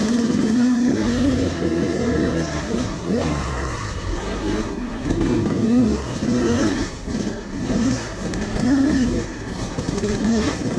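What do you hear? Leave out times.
Yamaha YZ250's single-cylinder two-stroke engine revving up and dropping back again and again as the bike is ridden hard. The rider says the clutch and top end are worn out.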